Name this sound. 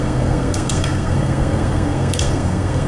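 computer mouse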